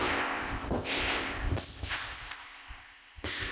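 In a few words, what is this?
rifle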